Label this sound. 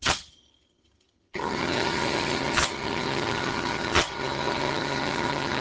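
nail gun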